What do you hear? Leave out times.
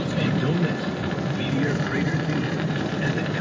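Steady low drone of a motorhome driving on the highway, its engine and road noise heard from inside the cabin, with faint indistinct voices over it.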